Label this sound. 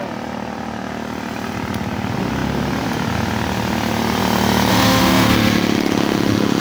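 motorcycle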